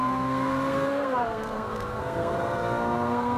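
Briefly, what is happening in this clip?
Ferrari 458 Spider's naturally aspirated V8 heard from inside the cabin, accelerating hard with its pitch climbing steadily.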